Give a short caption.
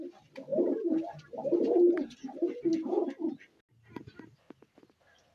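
Domestic pigeons cooing.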